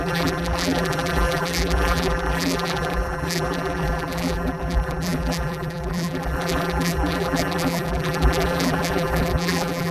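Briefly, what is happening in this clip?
Heavy rain falling steadily on a car, with a low steady hum underneath.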